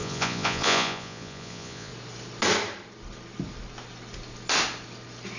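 The last acoustic guitar chord dies away, then three sharp hand smacks come about two seconds apart, each with a short room echo.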